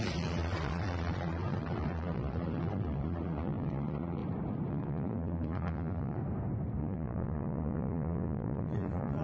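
Ammunition depot exploding: the blast hits suddenly, then a loud continuous rumble carries on without letting up.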